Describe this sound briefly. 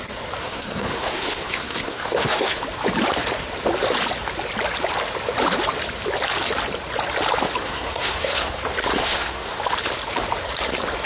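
Running water of a shallow stream trickling over a gravel bed.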